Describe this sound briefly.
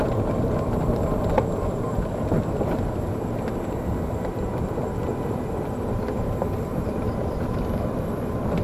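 Yamaha golf car driving along a paved cart path: a steady low rumble of the moving cart and its tyres, with a few light knocks and rattles from the body.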